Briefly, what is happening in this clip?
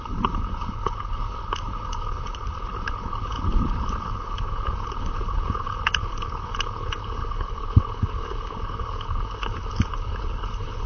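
Underwater sound picked up through a camera housing: a constant low muffled rumble with a faint steady whine over it and scattered sharp clicks.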